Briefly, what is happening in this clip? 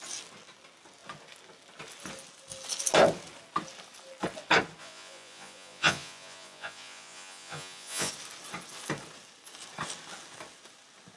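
A slotted spatula scraping and tapping against a ceramic-coated frying pan as an omelette is rolled up, with scattered scrapes and a few sharp knocks.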